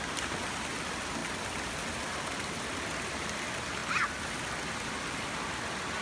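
Steady rushing of water from the fountains and sprays of an indoor water park's shallow play pool, with a brief louder sound about three and a half seconds in.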